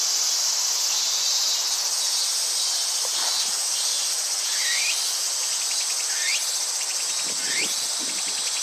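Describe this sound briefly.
Cicadas singing in the trees.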